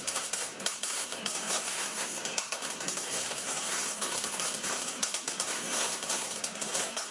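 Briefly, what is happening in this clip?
Electric arc welding on a cracked steel frame tube: a rapid, steady crackle as the weld bead is laid into a ground groove.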